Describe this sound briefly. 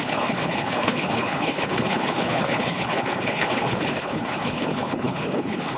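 Fowler steam ploughing engine working, its winding drum hauling in the steel plough cable: a steady, dense clatter of gearing and machinery under load.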